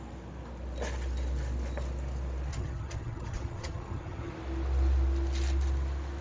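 Scattered light clicks and taps of incense sticks being laid out on a metal drying rack, over a steady low rumble that swells about four and a half seconds in.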